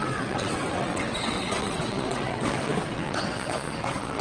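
Many people chattering in a large sports hall, with a few light sharp taps in the second half.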